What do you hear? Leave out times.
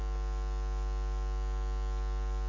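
Steady low electrical hum with a buzz of higher overtones, unchanging: mains hum picked up in the recording chain.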